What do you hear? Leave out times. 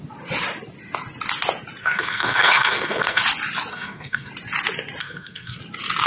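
Hand splashing and stirring in shallow muddy ditch water while feeling for an eel hole, in a run of irregular splashes and sloshes.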